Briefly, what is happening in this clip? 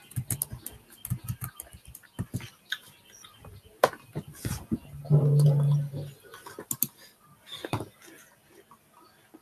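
A person eating crunchy apple and dry nuts close to the microphone: irregular crunches and clicks.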